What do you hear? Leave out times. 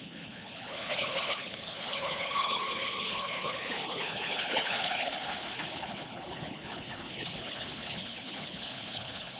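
High-pitched motor whine of radio-controlled racing speedboats running at speed, coming in several short spells and bending in pitch as the boats pass.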